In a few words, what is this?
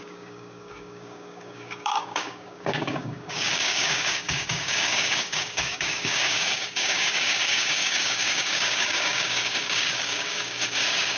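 scissors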